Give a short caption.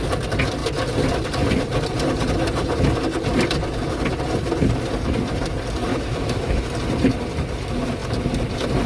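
Automatic cloth car wash heard from inside the car: water spray pattering on the glass and body over a steady machinery hum, with cloth strips brushing across the car.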